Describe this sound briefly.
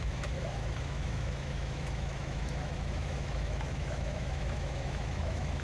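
Drain jetting machine's engine running steadily, driving the high-pressure hose working down a rodding eye.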